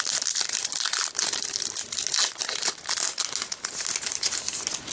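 Wrapper of an O-Pee-Chee hockey card pack crinkling and tearing as it is opened and handled: a run of crisp crackles with a few louder ones in the middle.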